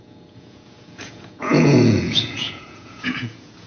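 A man's loud, guttural vocal noise, about half a second long, falling in pitch, a little under two seconds in. A brief click comes before it and a short, weaker sound comes near the end.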